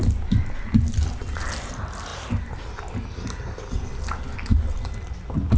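Fingers squishing and mixing cooked rice with potato kara kuzhambu on a stainless steel plate: irregular wet squelches and clicks, together with close-up chewing of a mouthful of rice.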